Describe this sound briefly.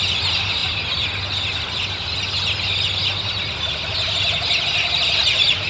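A large flock of birds roosting in treetops, calling all at once in a dense, continuous raucous chorus.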